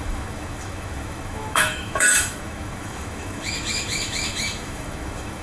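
A steel spoon clinks twice against a stainless steel bowl a little over one and a half seconds in, the second clink the louder and ringing briefly. About three and a half seconds in, a bird chirps a quick run of about six high notes.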